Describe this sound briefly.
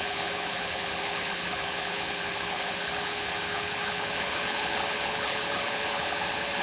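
GE CF34-8E turbofan of an Embraer E175 running on the ground during a maintenance test with its cowlings open: a steady jet hiss with a few faint, steady whining tones.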